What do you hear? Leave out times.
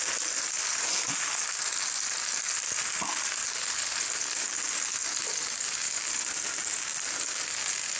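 Dosa batter sizzling on a hot griddle while a ladle spreads it outward in circles: a steady high hiss.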